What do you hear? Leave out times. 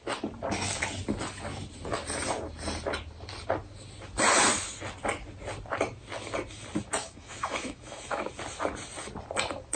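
A person chewing and biting into a cheesesteak: faint, irregular crunching and chewing.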